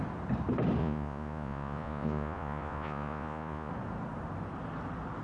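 Steady outdoor background noise with a sharp knock about half a second in and a fainter knock a little later.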